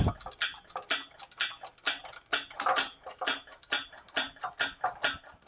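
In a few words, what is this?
ratchet wrench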